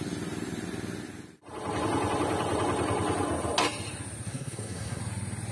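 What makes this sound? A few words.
motorcycle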